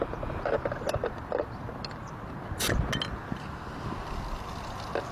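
Glass soda bottles being shaken and set down on a surface: a scattering of short knocks and clinks over a faint steady background, the sharpest about two and a half seconds in.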